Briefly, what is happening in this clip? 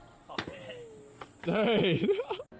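A stunt scooter on concrete and a portable wooden kick ramp: a handful of sharp clacks and knocks from the deck and wheels hitting the ramp and ground.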